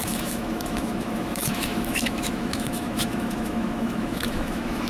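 Hands handling paper card pieces and a paper flower on a tabletop: scattered light clicks, taps and rustles of paper, over a faint steady hum.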